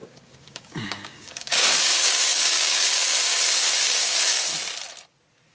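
Socket ratchet clicking on a fuel rail bolt, then a loud steady hiss for about three and a half seconds that cuts off suddenly.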